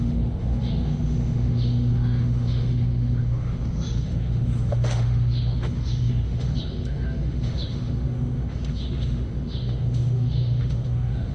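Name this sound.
bird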